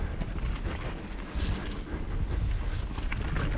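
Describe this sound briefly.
Wind buffeting the microphone of a mountain biker's camera while riding a trail, with the bike's tyres and frame knocking and rattling over bumps throughout.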